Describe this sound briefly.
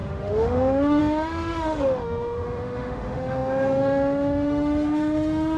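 Tri-motor Tesla Model S Plaid driven hard on a race track, heard from inside the cabin. Road and wind noise run under a whine that rises and falls in pitch as the car accelerates and brakes, with a few short sharp peaks along the way.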